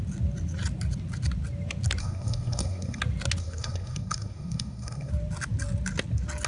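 Scattered sharp clicks and clinks of coral rubble and stones being shifted by hand at an octopus hole in the reef, over a steady low rumble.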